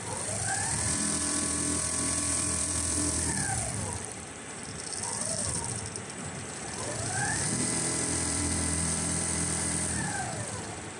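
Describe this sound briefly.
Automatic sewing machine with a 360° rotating head stitching heavy padded jacket material in four runs.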